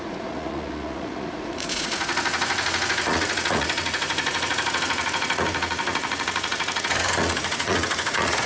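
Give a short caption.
A MIG welder arcing in three short bursts of hiss as nuts are welded onto seized bolt heads.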